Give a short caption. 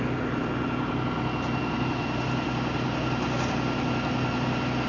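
A vehicle engine idling steadily: an even hum with a constant faint whine above it, and a few faint short ticks.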